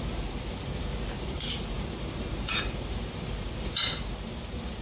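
Metal spoon and fork clinking against a ceramic dinner plate three times, the loudest about four seconds in.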